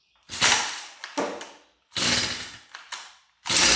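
Stihl FS 38 trimmer's small two-stroke engine being pull-started cold with the choke closed: several quick pulls of the recoil starter, then near the end a longer, louder burst as the engine briefly fires, a "burp".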